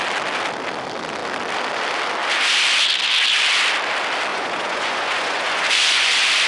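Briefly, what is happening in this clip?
Wind rushing over the on-board camera of a radio-controlled Duo Discus sailplane in flight.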